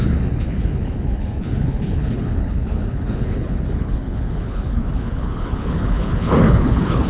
Maasvlakte Rotterdam, Netherlands - Maasvlakte containers
Container terminal at the port. Soundfield ST350, stereo decode.
Zuid-Holland, Nederland, 28 December 2014